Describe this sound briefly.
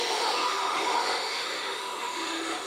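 Parting tool rubbing in a single narrow parting groove cut into wood spinning on a lathe, over a steady hum from the lathe, fading gradually.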